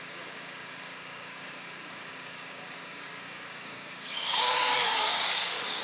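Radio-controlled cars launching from a standing start: their motors rise suddenly to a loud high whine about four seconds in, then fade as the cars speed away. Before the launch there is a steady low hum.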